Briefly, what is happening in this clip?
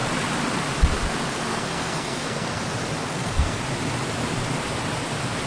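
Small waterfall pouring steadily, a constant rush of falling water.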